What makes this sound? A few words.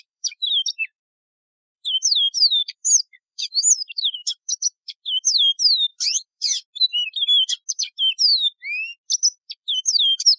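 canary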